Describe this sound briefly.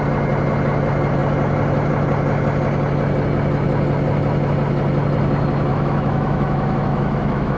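Caterpillar D6H bulldozer's six-cylinder diesel engine idling steadily.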